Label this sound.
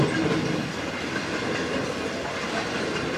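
freight train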